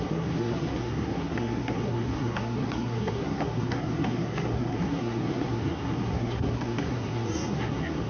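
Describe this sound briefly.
A woodpecker gives a series of short, sharp call notes in two bouts.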